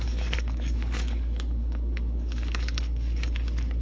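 Small clicks and rattles of brass fittings and tools being moved about in a plastic toolbox, with plastic bags crinkling, over a steady low hum.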